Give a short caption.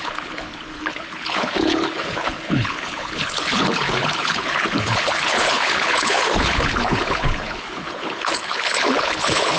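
Water splashing and rushing along the hull of a moving canoe, broken by irregular small knocks and splashes.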